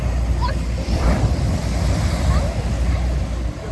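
Surf breaking on the beach with wind buffeting the microphone, a low steady rumble underneath; a wave swells up about a second in.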